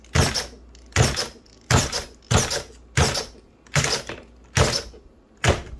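Redcat SixtyFour RC lowrider hopping on its single servo with a short alloy servo horn: about eight sharp plastic clattering thumps, roughly one every three-quarters of a second, as the front end is thrown up and the wheels and chassis slam back onto the floor. It is running on the stock nickel battery pack, and the servo hits harder than with the stock setup.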